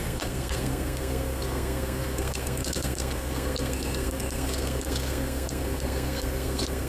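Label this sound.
plastic bag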